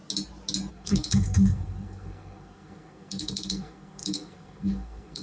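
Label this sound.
computer mouse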